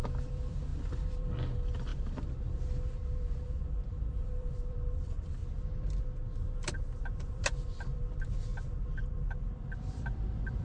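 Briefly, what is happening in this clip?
Car driving, heard from inside the cabin: a steady low road and engine rumble with a faint constant hum.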